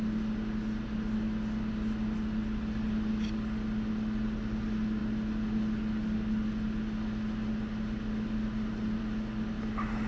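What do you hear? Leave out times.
Steady low machine hum, one strong deep tone with fainter overtones, holding level throughout.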